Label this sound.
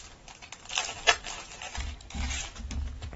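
card packet wrapper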